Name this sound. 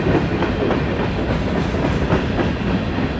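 train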